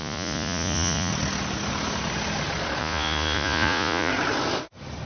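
Street traffic: engines of passing vehicles, including a three-wheeled auto-rickshaw close by, over steady road noise. The sound cuts off suddenly near the end.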